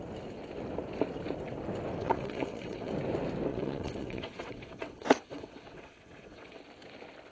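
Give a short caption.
Mountain bike rolling down a rocky dirt trail: tyres crunching over gravel and stones.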